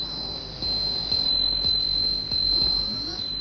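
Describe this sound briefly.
Chorus of insects.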